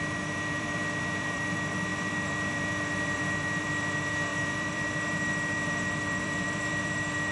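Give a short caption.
Two 800 kVA static power converters running, giving a steady electrical hum made of several constant tones, the strongest a high whine, over a low rumble.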